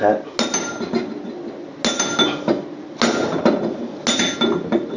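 Hammer striking a cold chisel against a brass central heating pump union nut: four sharp metallic blows about a second apart, each with a short ring. The blows give a shock to free a nut seized on by the heat.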